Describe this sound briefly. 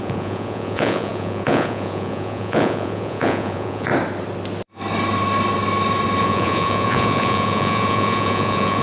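Kitchen knife cutting a tomato on a wooden chopping board: about a dozen sharp knocks at uneven intervals over a low steady hum.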